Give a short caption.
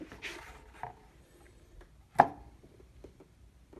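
Handling noises of a vinyl LP being set on a turntable's platter: light rustles and soft knocks.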